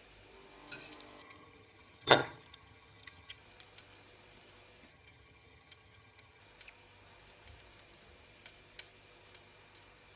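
Butter melting in hot oil in a steel pan, giving a faint crackle of scattered small pops and ticks. A single sharp knock about two and a half seconds in stands out above the rest.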